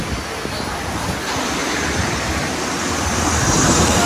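Wind rumbling on the microphone of a handheld camera outdoors, a steady low noise that grows slightly louder toward the end.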